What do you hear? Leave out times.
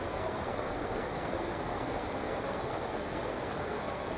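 Waterfall rushing: a steady, unbroken roar of falling water.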